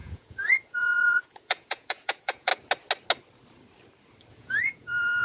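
Ringneck parrot calling: a rising whistle into a held note, a quick run of about ten sharp chirps, then the rising whistle and held note again.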